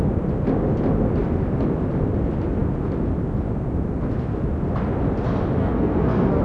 A windy elevator ride with rocks reverberating on the frame as they clatter along the sides.